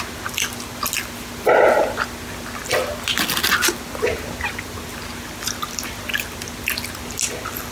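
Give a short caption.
Close-miked chewing and biting of fast-food french fries, with many short, sharp mouth clicks scattered irregularly.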